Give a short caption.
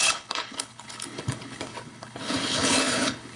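Power drill/driver running in bursts as it drives 4x30 wood screws into 3D-printed plastic brackets.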